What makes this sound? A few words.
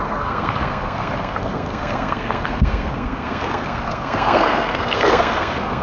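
lake waves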